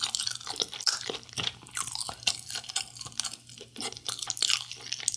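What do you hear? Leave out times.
Close-miked crunching and chewing of sauce-glazed fried chicken, bite after bite.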